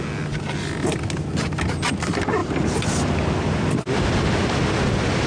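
Inside a car in slow traffic: a steady low hum with scattered clicks and rustles of handling. About three and a half seconds in there is a brief dropout, then a louder, broader rushing noise.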